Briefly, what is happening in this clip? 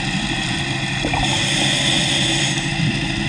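Scuba diver breathing through a regulator underwater.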